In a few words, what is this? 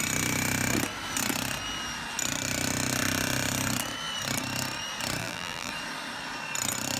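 jackhammer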